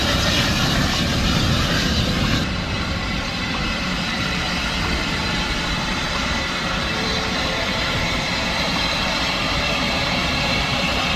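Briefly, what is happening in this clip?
SECR O1 class steam locomotive No. 65 heard at close range: a steady hiss with a low rumble.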